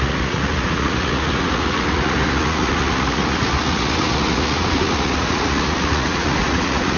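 Cave spring outflow rushing down a narrow stone channel as white water: a steady, unbroken rush of water, the spring running strong.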